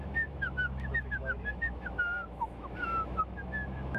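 A man whistling a tune in short, gliding notes over the low, steady idle of a Lamborghini Urus twin-turbo V8, its exhaust valves closed in Strada mode.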